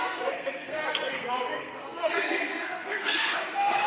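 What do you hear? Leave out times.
A basketball bouncing on a gym floor during play, mixed with the voices of spectators and children echoing in a large gym.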